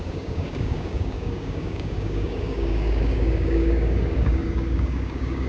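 A motor vehicle's engine rumbling past, swelling to its loudest about three seconds in and easing off near the end.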